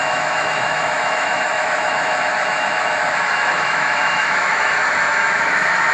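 Roco H0-scale ST44 model diesel locomotive running along the track with its train: a steady whirring hiss with a faint high whine, getting a little louder near the end as it comes closer.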